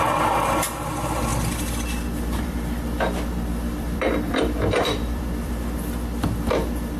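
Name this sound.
milling machine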